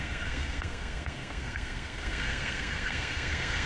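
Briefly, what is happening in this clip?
Wind rumbling on the microphone and tyre hiss from a mountain bike rolling down an asphalt road. Scattered light clicks and rattles come from the bike.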